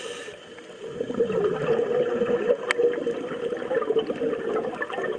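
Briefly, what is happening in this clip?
A scuba diver breathing through a regulator underwater.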